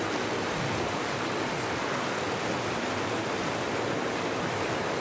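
Shallow rocky creek rushing over stones and logs, a steady loud wash of flowing water.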